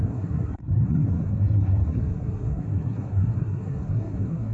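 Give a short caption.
Steady road and engine rumble heard inside a car cabin while driving on a highway.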